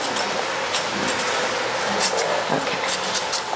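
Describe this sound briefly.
Short, irregular scraping strokes of a small knife peeling the skin off a sweet potato, over a steady background hiss.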